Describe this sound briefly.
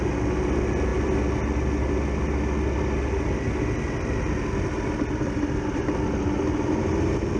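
Triumph Tiger Explorer XRx motorcycle's three-cylinder engine running while riding, its pitch rising and falling a few times as the revs change.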